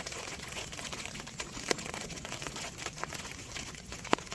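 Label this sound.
rain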